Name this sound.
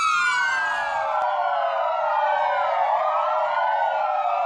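police siren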